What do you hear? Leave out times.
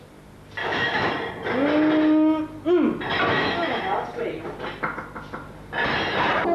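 Indistinct voices talking.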